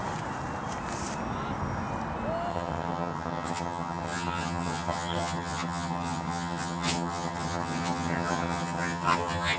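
Open-air ambience at a rugby match: a steady rushing background noise with faint, distant shouts from players and onlookers, and a few faint clicks in the middle.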